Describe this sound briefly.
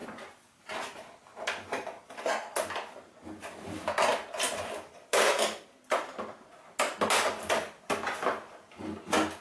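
Snap clips of an all-in-one PC's back cover clicking loose as a case opener tool is worked along the seam, with irregular sharp clicks and stretches of scraping and handling of the casing.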